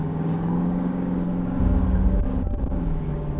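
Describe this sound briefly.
Engine of a lowered 1969–70 Chevrolet C10 pickup accelerating as it drives by.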